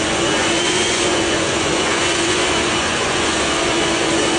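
A blower motor running steadily: a loud, even rushing of air over a steady low hum.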